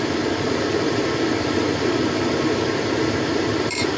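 Steady low mechanical hum, with a short clink about four seconds in.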